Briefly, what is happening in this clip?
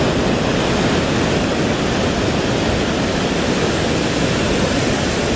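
Ocean surf and wind buffeting the microphone.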